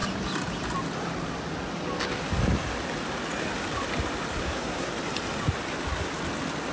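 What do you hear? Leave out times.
Steady rushing noise of moving water, with a few faint clicks.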